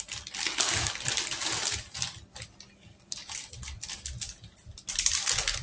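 Plastic bags of model-kit parts crinkling and the plastic sprues inside clicking together as they are handled, in irregular crackly bursts with a lull about halfway through.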